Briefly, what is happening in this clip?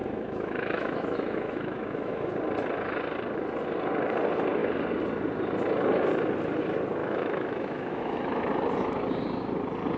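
Police helicopter flying overhead: a steady rotor and engine drone that swells slightly a couple of times as it circles.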